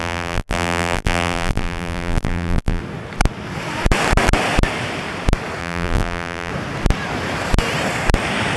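Small sea waves washing onto a sandy shore, with wind on the microphone. The sound is broken by frequent clicks and brief dropouts in the videotape audio.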